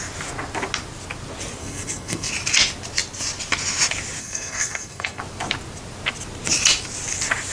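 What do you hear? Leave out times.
Pages of a paper comic book being turned and smoothed flat by hand.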